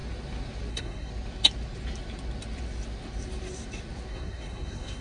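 Steady low rumble of an idling vehicle engine heard inside the truck cab, with a few sharp clicks of a plastic spoon against a plastic food container. The loudest click comes about one and a half seconds in, and there is a low thump near the end.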